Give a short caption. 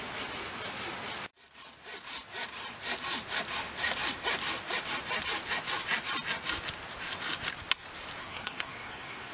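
Folding pruning saw cutting through a green sapling.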